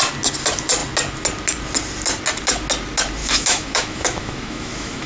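Small Chihuahua licking a man's face close to the microphone: quick wet smacking licks, about four a second, stopping about four seconds in.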